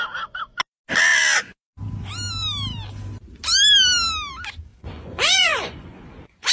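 Very young kitten mewing repeatedly: about five high, thin mews, each rising and then falling in pitch, starting about one and a half seconds in. Before them there is a short, loud burst of noise about a second in.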